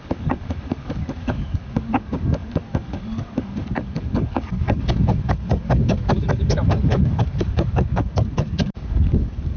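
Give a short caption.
Wooden pestle pounding chopped herbs in a wooden mortar.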